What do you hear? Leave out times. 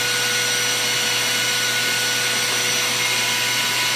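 A router in a router table and its dust-collection vacuum start up and run steadily without cutting.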